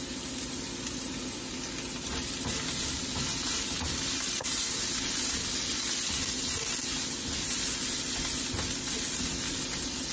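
Sliced shallots sizzling steadily in hot oil in a wok, a little louder for a few seconds near the middle. A silicone spatula stirs them, with a few light knocks against the metal.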